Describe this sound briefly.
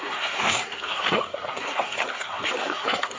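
Feet wading through a shallow, rocky stream, with irregular splashing and sloshing over the running water.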